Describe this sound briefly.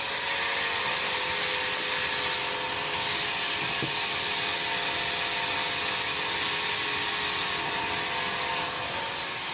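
Sawmill band saw running steadily and cutting timber as a long slab is fed through the blade: a continuous, even sawing noise.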